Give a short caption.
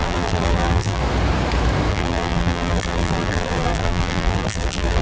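Kitchen shears snipping through the shells of grilled mantis shrimp.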